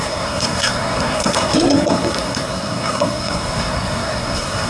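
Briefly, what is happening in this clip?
Knocks and clacks on a wooden stable half-door as it is handled: a few light ones.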